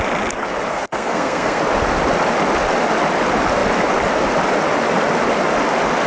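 Steady rush of a mountain stream flowing over rocks, broken by a split-second dropout about half a second in.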